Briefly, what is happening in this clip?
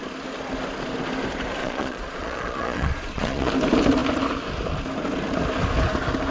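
Mountain bike ridden fast over a dirt and rock trail: tyres rolling and crunching, with the bike rattling and knocking over bumps and a steady hum throughout.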